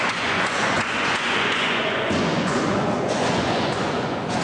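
Volleyball game in a large sports hall: thuds of the ball and players' voices echoing over a loud, steady din.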